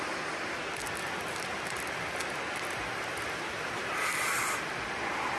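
Steady rush of river water running over rocks, with a brief slight swell about four seconds in.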